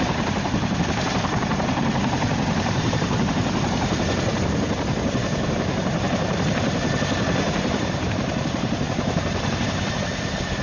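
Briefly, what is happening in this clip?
Chinook tandem-rotor helicopter running steadily: heavy rotor noise with a thin, steady high-pitched turbine whine over it.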